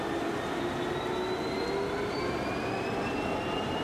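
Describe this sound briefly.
Class 66 diesel locomotive's two-stroke V12 engine running at standstill with a steady whine.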